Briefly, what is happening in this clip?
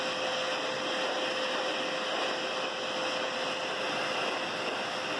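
Hose-type dog grooming dryer running steadily: a loud rush of air with a steady motor whine.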